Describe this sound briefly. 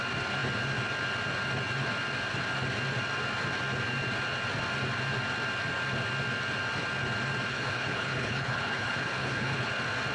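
CNC milling machine spindle running with an end mill cutting a pocket into a pulley: a steady, even machine whine made of several held tones.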